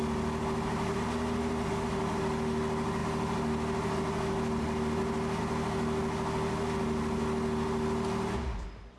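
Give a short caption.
Ferrari 296 GTS's 3.0-litre twin-turbo V6 idling steadily.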